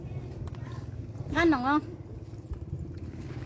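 A vehicle engine idling steadily, with one short voice sound about halfway through.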